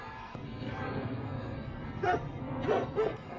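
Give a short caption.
Newfoundland dog barking.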